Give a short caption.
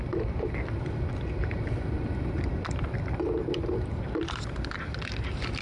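A cat eating wet food from a metal dish: irregular chewing clicks and smacks, with a few short squeaky blips, over a steady low background rumble.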